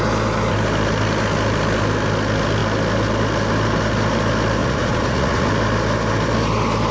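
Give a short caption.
Fiat 640 tractor's four-cylinder diesel engine running steadily under load, driving a wheat thresher, with the thresher's drum and fan whirring as it threshes.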